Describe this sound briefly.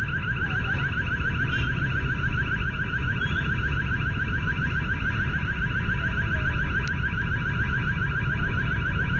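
Railway level-crossing warning alarm sounding continuously from the signal post's horn loudspeaker: a loud, fast and even pulsing ring, the signal that a train is approaching and the crossing is closed. A low rumble of idling traffic lies underneath.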